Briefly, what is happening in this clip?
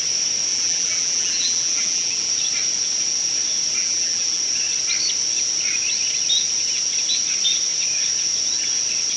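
Bush ambience: a steady, high-pitched drone of insects.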